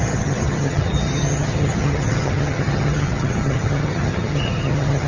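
Steady traffic noise at a busy road junction, with vehicles idling at the lights and faint bird chirps above it.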